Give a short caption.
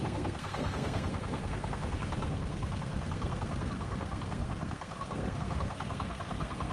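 Single-cylinder D24 diesel engine of a three-wheeled công nông farm truck chugging steadily as it drives along hauling a load of sand.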